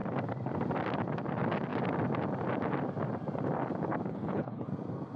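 Wind buffeting the microphone of a moving motorcycle in uneven gusts, over the steady rush of the ride. It eases a little near the end.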